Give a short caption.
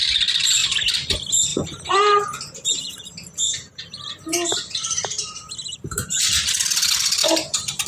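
Budgerigars in a nest pot calling: loud harsh, hissy bursts, the typical begging calls of budgie chicks, with shorter chirps in between and a few soft knocks.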